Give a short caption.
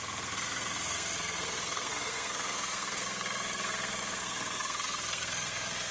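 M7MI interlocking clay brick-making machine running, an even, loud mechanical drone that holds steady without breaks.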